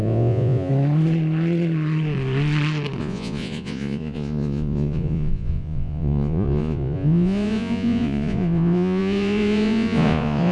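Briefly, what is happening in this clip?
Rally cars, among them a Subaru Impreza and a Skoda Fabia R5, driven flat out one after another on muddy gravel stages. The engines rev high and drop sharply at each gear change as the cars pass, with the sound changing abruptly a few times between cars.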